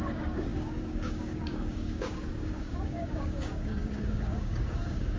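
A boat engine running steadily with a low, even hum, under faint background voices and a couple of light knocks.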